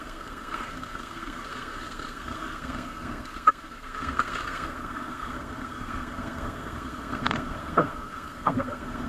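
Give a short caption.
Hero Xpulse 200's single-cylinder engine running steadily at low speed while the bike rolls over loose gravel.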